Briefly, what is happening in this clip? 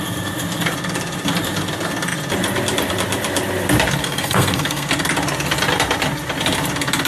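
Scattered metal clinks and knocks of tools being handled.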